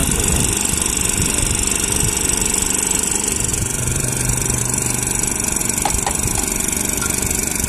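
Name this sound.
cooking utensils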